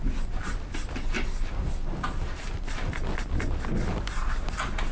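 Paintbrush stroking paint onto a laser-cut piece: an irregular run of short, soft scratchy strokes, a few a second.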